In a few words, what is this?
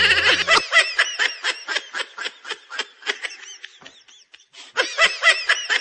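laughter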